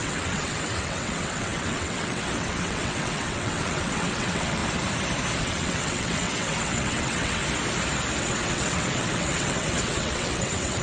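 Steady rushing noise of a vehicle driving through deep floodwater, with water washing against its side.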